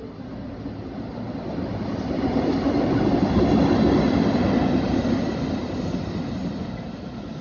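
JNR/JR EF65 PF electric locomotive running light through a station with no train behind it. The rumble swells as it approaches, peaks as it passes about three and a half seconds in, then fades as it draws away.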